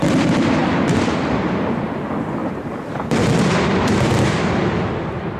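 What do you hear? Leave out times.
Aerial firework shells bursting.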